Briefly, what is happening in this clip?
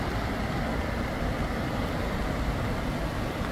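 Steady rush of stream water pouring over a low concrete weir, mixed with the low rumble of road traffic on the bridge.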